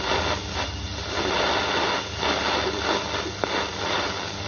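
Shortwave radio receiver tuned to a weak 4750 kHz broadcast, giving steady hiss and static over a low hum, with the station's voice faded down into the noise. This is the sign of poor propagation.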